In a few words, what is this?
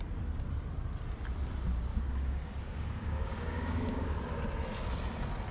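plastic wrapper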